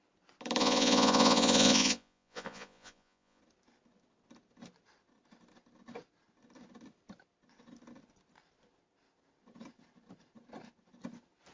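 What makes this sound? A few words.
mallet and chisel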